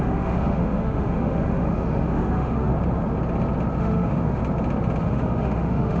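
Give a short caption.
Running noise inside a moving bus: a steady low engine hum with road noise.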